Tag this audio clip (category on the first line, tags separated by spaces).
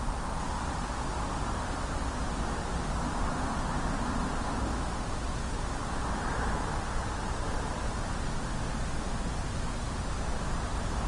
Soundscapes > Nature
alice-holt-forest nature weather-data data-to-sound soundscape modified-soundscape raspberry-pi natural-soundscape artistic-intervention field-recording phenological-recording sound-installation Dendrophone